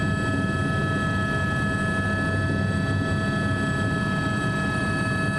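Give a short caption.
A steady machine drone: a constant high whine of several held tones over a low rumble.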